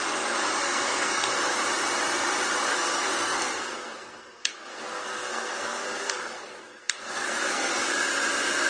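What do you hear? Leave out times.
JINRI 1875 W hair dryer switched on and running: a steady blowing and motor whine.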